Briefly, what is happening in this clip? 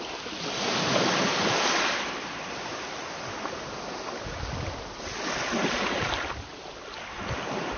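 Sea waves breaking on a shore.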